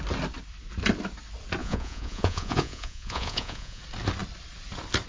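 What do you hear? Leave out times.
Footsteps crunching and knocking over debris on a decayed floor, irregular, over a low rumble.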